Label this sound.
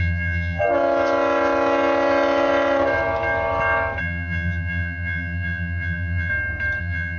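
train horn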